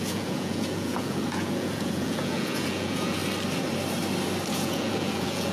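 A steady low hum and hiss, with a few faint, soft clicks from a kitchen knife slicing hard-boiled eggs against a wooden cutting board.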